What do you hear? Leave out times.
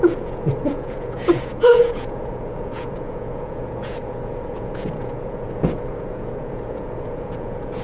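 Steady hum in a quiet room, with scattered short breaths, gasps and muffled vocal noises from players straining to pick up and stack marshmallows with their mouths, and a few brief knocks.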